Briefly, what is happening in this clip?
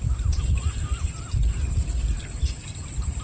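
Small birds chirping in short, falling calls over a steady high-pitched whine.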